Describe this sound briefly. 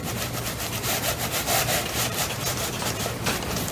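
A flat watercolor brush stroking across watercolor paper: faint, quick, repeated rubbing strokes.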